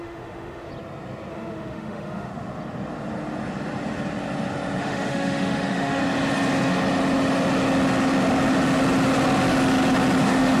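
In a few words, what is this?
tractor engine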